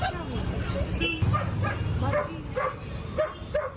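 Puppies yipping repeatedly: short, high, arched yelps about three a second.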